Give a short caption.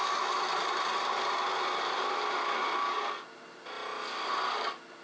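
Wood lathe spinning a small piece of wood while a hand-held turning tool cuts a small feature into it. There are three cutting passes.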